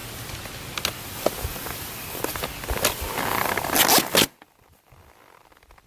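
Ski boot scraping and clicking into a Fritschi Vipec tech binding, with a quick cluster of sharp snaps about three and a half seconds in as the toe pins close on the boot; the sound then cuts off suddenly.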